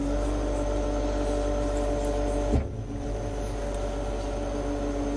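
Self-propelled grape harvester running steadily under load while harvesting. Its engine note holds one pitch and drops slightly near the end, and a single sharp clunk comes about three seconds in.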